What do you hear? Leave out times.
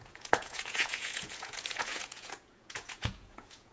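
A sealed box of football trading cards being torn open and its foil card packs handled and ripped open, the wrappers crinkling and tearing in several irregular bursts with sharp clicks between.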